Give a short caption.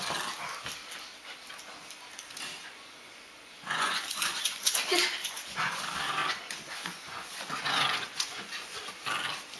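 A Jack Russell terrier and a golden retriever play-fighting in a tug-of-war over a soft toy, growling in irregular bursts with short lulls.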